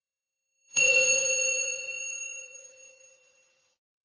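A single struck metallic chime about a second in, ringing with several clear high tones that fade away over about two seconds.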